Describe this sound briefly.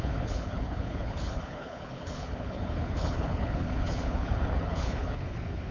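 Diesel engines of fire trucks running with a heavy low rumble.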